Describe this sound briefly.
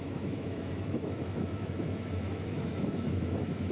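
Passenger train coach running on the rails: a steady rumble and rattle, with a thin steady high-pitched whine above it.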